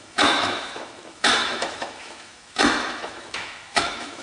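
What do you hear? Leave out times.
Swamp Rat Rodent Solution fixed-blade knife chopping through 1/4-inch sisal rope onto a wooden board.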